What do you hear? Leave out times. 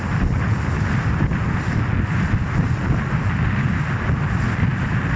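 A motorboat running steadily at speed: a continuous engine drone mixed with wind on the microphone and water rushing past the hull.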